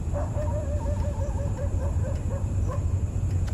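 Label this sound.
animal call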